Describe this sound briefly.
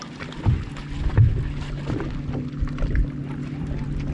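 Boat motor humming steadily at low speed, with light wind on the microphone and a few soft knocks.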